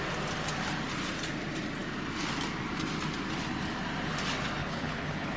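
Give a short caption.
Aluminium foil crinkling and crackling as it is peeled back off a foil pan of seafood boil, over a steady hum.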